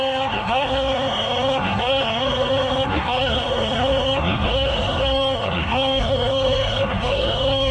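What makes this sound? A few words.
commentator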